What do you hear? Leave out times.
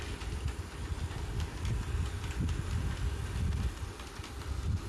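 Model passenger train running around a loop of track: a low, uneven rumble of motor and wheels on the rails.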